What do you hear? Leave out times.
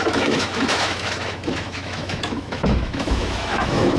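Household handling noise of furniture and bedding being moved.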